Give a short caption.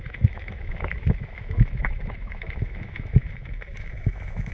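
Muffled underwater sound heard through a camera housing during a freedive.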